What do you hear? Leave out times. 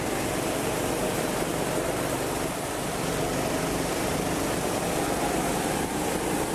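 Go-kart engine running hard on track, its pitch rising and falling over and over as the kart accelerates out of corners and lifts into them, with other karts' engines close by.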